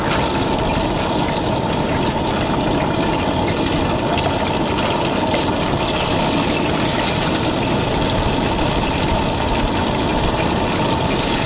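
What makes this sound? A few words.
frying oil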